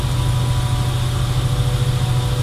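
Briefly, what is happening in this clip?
Steady low rumble of an idling car and a long freight train rolling slowly across a level crossing, heard from inside the car's cabin.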